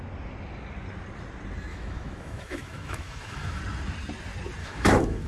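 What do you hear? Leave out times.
Ford F-250 Super Duty's 6.2-litre gas V8 idling with a steady low rumble.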